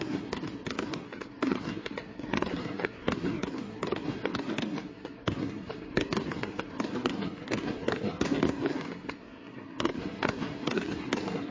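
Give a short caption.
Fireworks display.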